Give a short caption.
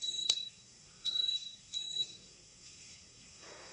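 MRCOOL DIY 12K ductless mini-split indoor unit beeping in acknowledgement of each remote-control press as the set temperature is stepped down, about eight short high beeps at uneven intervals.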